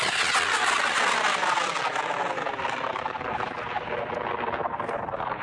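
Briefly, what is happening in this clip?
High-power rocket motor igniting and lifting off.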